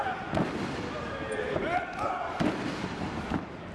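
A few sharp slaps of wrestling strikes, forearms landing on bare skin, the loudest about half a second in and again near three seconds. Shouts and yells come from the wrestlers and crowd around them.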